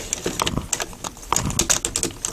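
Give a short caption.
Irregular plastic clicks and clacks from the hard plastic joints of a Takara MP-11NR Ramjet Transformers figure as they are worked back and forth by hand. This is a check on whether freshly tightened shoulder screws still let the parts slide.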